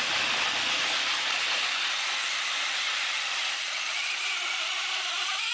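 Radio-controlled 2WD pulling truck running flat out while dragging a weighted pulling sled over a dirt track: a steady, loud, hissing whir that eases slightly near the end.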